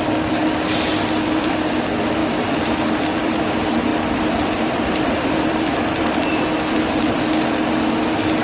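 Electric arc welding on a fire-tube boiler shell: the steady crackling hiss of the welding arc, with a constant low hum underneath.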